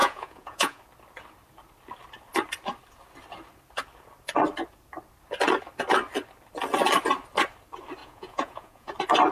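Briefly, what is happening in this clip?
Shredded cheese shaken from its bag into a measuring cup: bursts of bag crinkling and rustling mixed with light clicks and taps, coming and going in short spells.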